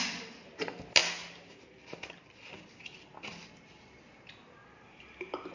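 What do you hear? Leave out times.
Fingers working rice on a steel plate.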